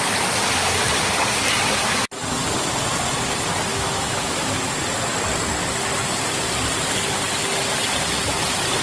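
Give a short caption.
Water cascading down a tiered fountain and splashing into its basin, a steady rush.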